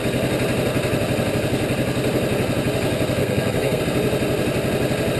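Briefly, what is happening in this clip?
Engine of a Wood-Mizer LT15 portable bandsaw mill running steadily without cutting, swelling slightly a few times. A couple of brief knocks stand out.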